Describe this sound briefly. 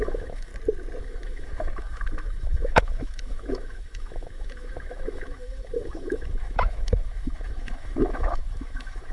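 Muffled underwater water noise and low rumble picked up by a camera held underwater, with muffled voices coming through.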